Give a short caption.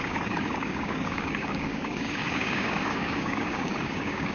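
Battered cauliflower florets deep-frying in hot oil in a large iron kadhai.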